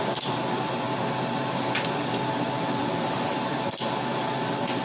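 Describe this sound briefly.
Benchmade 67 butterfly knife flipped by hand.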